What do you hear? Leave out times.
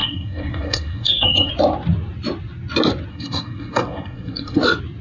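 Scattered small clicks and crackles of a flat flexible ribbon cable being handled and pushed into its connector on a TV mainboard, with a couple of brief faint squeaks of plastic.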